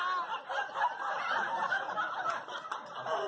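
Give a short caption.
Several people laughing and giggling over one another, mixed with chatter.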